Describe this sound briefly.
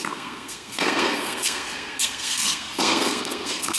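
Tennis ball struck back and forth with rackets in a groundstroke rally.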